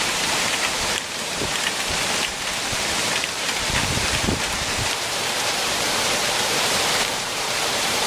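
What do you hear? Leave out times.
Heavy rain mixed with marble-size hail pelting the ground and a wooden deck. It makes a loud, dense, unbroken hiss and patter that holds steady throughout.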